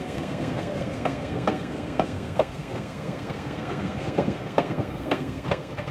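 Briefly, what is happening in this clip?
LNER Peppercorn Class A1 three-cylinder steam locomotive hauling a passenger train past at speed.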